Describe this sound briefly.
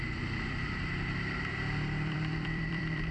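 Motorcycle engine heard on board while riding twisty roads. The engine note rises and falls as the rider accelerates out of bends and backs off.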